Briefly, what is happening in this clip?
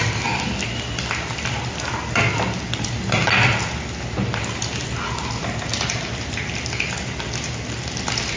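Egg frying in hot oil in a pan, sizzling steadily.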